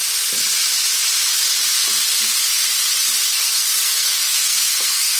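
Vegetables sizzling steadily in hot oil in a frying pan as sweetcorn is stirred in with a wooden spoon, with a couple of light knocks.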